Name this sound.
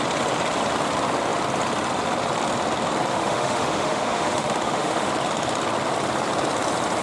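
boat engine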